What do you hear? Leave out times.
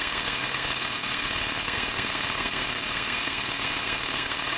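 Steady, loud hiss of static noise that never changes, with no speech or distinct events in it.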